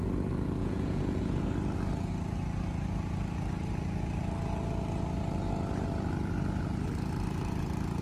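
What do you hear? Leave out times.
Small single-cylinder gasoline engine of a portable transfer pump running steadily, pumping spray mix through a hose into a crop-duster's hopper.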